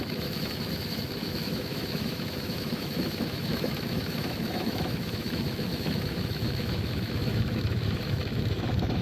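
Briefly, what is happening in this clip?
Small Mercury tiller outboard motor running steadily at trolling speed, a low even drone.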